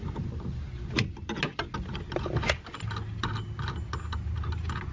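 Sharp metal clicks and clinks of a wrench and nut as the top nut of a rear shock absorber is worked loose and spun off its shaft, with a few louder clicks among lighter taps.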